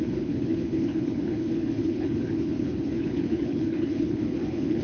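Steady cabin noise inside a jet airliner taxiing on the ground, mostly a low rumble of the engines and cabin air, with a faint steady hum above it.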